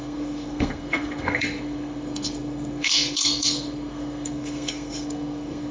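Handheld garlic press squeezing a garlic clove over a bowl: a few light clicks, then three short, sharp crunching sounds a little over two and a half seconds in, with a faint steady hum underneath.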